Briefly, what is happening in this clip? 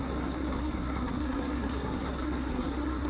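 Wheel loader's diesel engine running steadily at low revs, with an even, unchanging drone.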